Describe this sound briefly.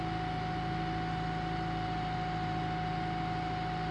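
Excavator's diesel engine running steadily.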